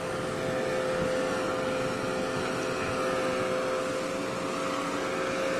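Wind rushing past high on a parasail tow, with a steady hum that holds one pitch throughout.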